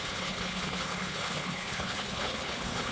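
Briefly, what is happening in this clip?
Honda CR-V engine idling with the freshly rebuilt air-conditioning compressor clutch and pulley turning, and no hum from the clutch bearing.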